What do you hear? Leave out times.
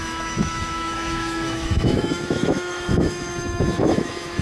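Radio-controlled model airplane flying overhead.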